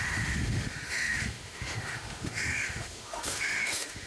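Crows cawing repeatedly, about once a second, over low scraping and knocking as a fish is worked against a curved boti blade.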